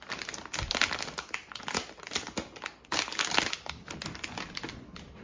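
Plastic snack bag crinkling in quick, irregular rustles as it is handled and held open.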